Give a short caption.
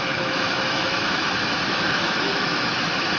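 Small handheld gas torch burning with a small blue flame, a steady hiss, as it heats a typewriter type slug for resoldering.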